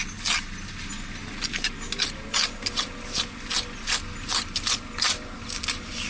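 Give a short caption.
Steel tuck-pointing tool and trowel scraping mortar into the joints of a concrete block wall.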